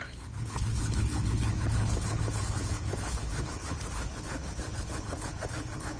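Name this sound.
grater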